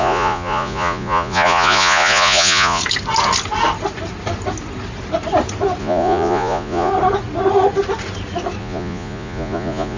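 A burst of water splashing, about one and a half seconds in, as a big catfish thrashes in a metal basin of water. Chickens cluck on and off in the background.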